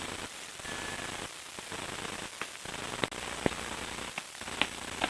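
Steady hiss from a handheld camcorder's microphone, with a handful of light, sharp taps at uneven spacing through the second half.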